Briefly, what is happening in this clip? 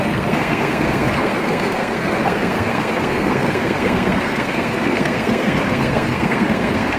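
Small rocky stream running over stones, a steady, even rush of water.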